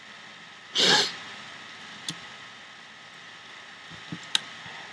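A short breath close to the microphone about half a second in, followed by a few faint light clicks from rubber bands being set on the pegs of a plastic loom.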